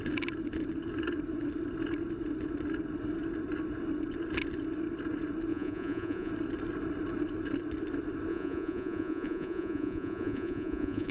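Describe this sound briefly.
Steady loud rumble of wind and road vibration picked up by a camera mounted on a moving bicycle, with a few sharp clicks and knocks from the mount as it jolts over the road. The camera's placement makes it pick up these loud noises.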